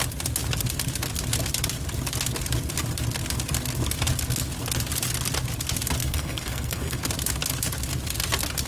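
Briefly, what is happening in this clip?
Wood fire crackling in a fireplace: irregular sharp snaps and pops, a few louder than the rest, over a low steady rumble.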